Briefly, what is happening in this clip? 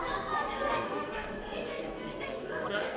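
Chatter of several people's voices talking and calling out over one another in a large sports hall.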